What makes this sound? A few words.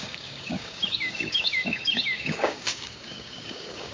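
pig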